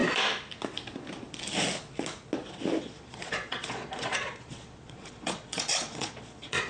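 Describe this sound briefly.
Scissors slitting the packing tape on a cardboard box, with tape pulled off and cardboard scraping and rustling in irregular strokes.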